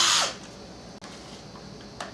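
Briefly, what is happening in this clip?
Cordless drill driver with a Torx bit running in three short bursts.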